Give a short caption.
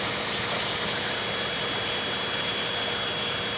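Hoover Rewind upright vacuum cleaner running steadily with a constant high whine as it is pushed over carpet to suck up pieces of soft black licorice.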